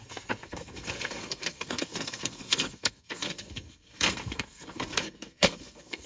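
A large paper sheet rustling and crinkling as it is handled and folded up, with many quick crackles and a few sharper snaps.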